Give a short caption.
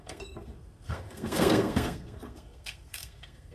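Metal hand tools being rummaged and handled.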